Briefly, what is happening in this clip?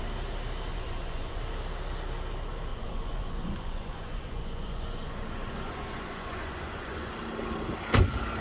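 Volkswagen Crafter van's four-cylinder diesel running steadily at idle, a constant low drone. Several sharp knocks stand out over it.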